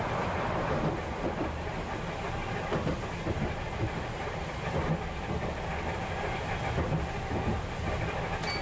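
Chikuho Electric Railroad 3000 series electric car running along the track, heard from inside the cab: a steady rumble of wheels on rails, with a couple of sharp clicks near the end.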